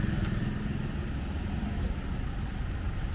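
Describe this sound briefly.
Road traffic on a busy town street: car and motorbike engines running close by, swelling as vehicles pass.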